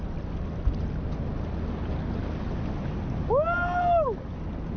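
Wind buffeting the microphone over shallow sea water washing and sloshing around shoreline rocks. A short cry that rises and falls in pitch cuts in about three and a half seconds in.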